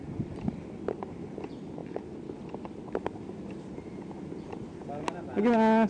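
Motorbike rolling slowly up a paved driveway: a steady low rumble of engine, road and wind noise with scattered small knocks. Near the end, a man's voice calls out briefly.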